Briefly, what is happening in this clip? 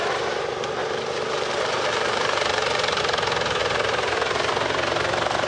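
Bruks 1006 ST truck-mounted wood chipper running steadily under load, its separate 720 hp engine and the chipping making a loud continuous rush.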